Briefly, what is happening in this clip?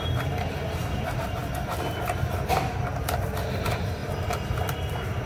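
Boiled egg rubbed over a small stainless steel hand grater inside a steel bowl.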